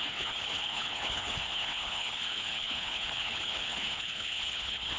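Steady hiss of rain and car tyres on a wet street, with a low rumble of passing traffic underneath.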